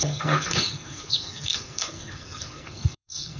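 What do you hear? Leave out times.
Sparrows chirping in short, scattered calls while feeding among shelled peanuts, with sharp clicks and taps from the shells being pecked.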